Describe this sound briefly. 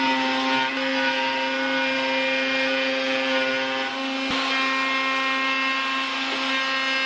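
Plunge router running at steady speed as it cuts a shelf groove (dado) into 3/4-inch plywood, a constant whine with the rasp of the bit in the wood.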